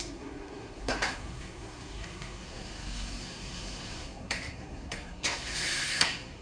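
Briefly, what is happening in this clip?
Black stand tubes and plastic connectors being handled and fitted together: scattered clicks and knocks.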